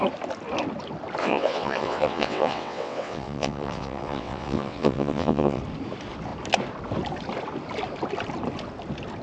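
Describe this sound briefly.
A kayak being handled on the water: paddle strokes splashing, water sloshing against the hull, and irregular knocks and scrapes of paddle and gear on the boat.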